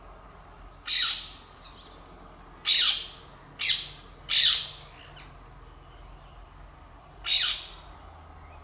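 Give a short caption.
Rose-ringed parakeet calling.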